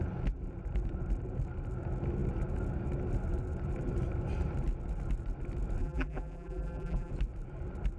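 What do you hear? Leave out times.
Wind rumbling on the microphone of a camera mounted on a moving road bicycle, mixed with tyre and road vibration from riding, with a few sharp clicks along the way.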